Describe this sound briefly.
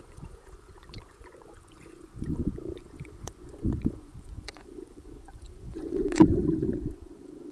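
Muffled underwater rumbling and water movement against an action camera's waterproof housing, in uneven surges, with scattered faint clicks.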